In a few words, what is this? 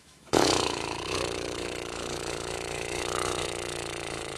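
human voice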